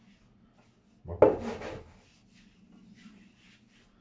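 Hands rubbing flour along a wooden rolling pin, a soft scratchy rubbing. About one and a half seconds in there is one much louder, short sound.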